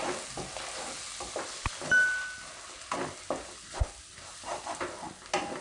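Spices and chopped onion and capsicum frying in hot oil in a nonstick kadai, with a steady sizzle and a series of spatula strokes scraping and stirring against the pan. A short high ding sounds about two seconds in.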